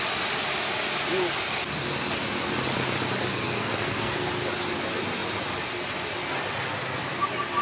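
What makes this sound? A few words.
jet engine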